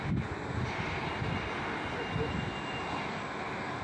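Steady outdoor background hiss with a few low thumps on the microphone, the loudest about a third of a second in.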